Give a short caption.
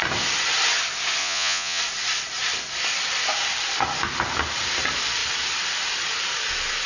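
Sliced mushrooms sizzling over high heat in a little leftover oil in a nonstick frying pan as they are stir-fried, with a wooden spatula scraping and tapping against the pan in clusters of quick clicks.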